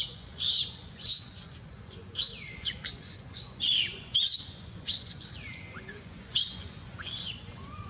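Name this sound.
baby monkey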